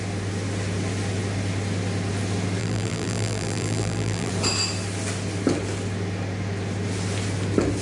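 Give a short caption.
Steady low electrical hum of kitchen equipment, with a few short crackles and clicks as cling film is stretched and rolled tightly around a beef tenderloin.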